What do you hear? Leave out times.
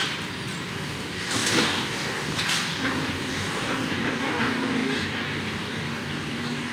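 Demolition excavator's diesel engine running steadily as it tears into a brick building.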